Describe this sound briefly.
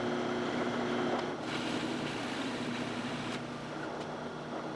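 Benchtop drill press running with a steady motor hum while a Forstner bit bores holes in plywood, the cutting noise swelling and easing with each hole.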